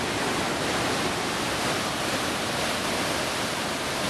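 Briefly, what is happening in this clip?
The Rhine Falls, a large river waterfall, with white water pouring over rocks in a loud, steady rush that never breaks or changes.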